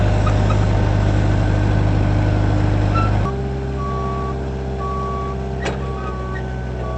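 Moffett truck-mounted forklift's engine running with a steady low hum that drops about halfway through, after which a reversing alarm beeps evenly, about one beep a second. A single sharp click near the end.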